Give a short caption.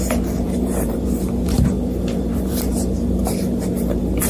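A basketball sneaker being handled and turned over in the hands.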